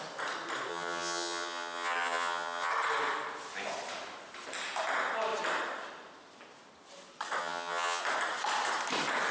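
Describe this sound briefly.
Table tennis rallies: the celluloid ball clicking off bats and the table in quick back-and-forth strokes, with short pauses between points.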